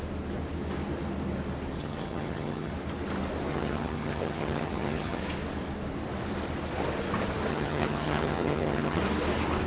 Noordelijk havenhoofd, Den Haag, Niederlande - Scheveningen waves